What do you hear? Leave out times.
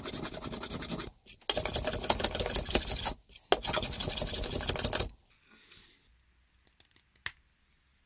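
Steel chisel paring boxwood inside a mortise in a hand-plane body: a few light taps and scrapes.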